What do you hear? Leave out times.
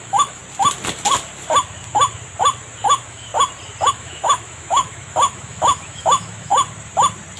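White-breasted waterhen call used as a lure.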